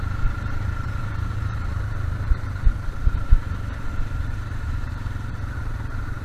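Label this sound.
ATV engine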